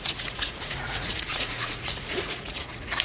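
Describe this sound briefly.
Gloved hands working a new spin-on fuel filter onto its mount on the excavator's diesel engine, hand-tightening it: irregular scraping, rubbing and clicking of plastic and metal.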